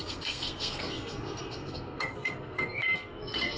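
Spoons clinking against a glass jar as crumbled jaggery is spooned in, a handful of sharp taps, each with a short ringing note of the glass, bunched near the start and again about two and a half seconds in.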